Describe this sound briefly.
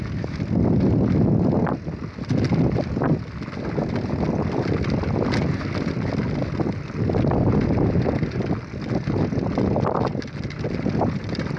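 Wind buffeting the microphone over the rumble of bicycle tyres on a sandy dirt track, with a few sharp knocks as the bike jolts over bumps.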